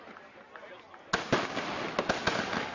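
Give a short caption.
Aerial fireworks bursting overhead: many sharp bangs in quick, irregular succession.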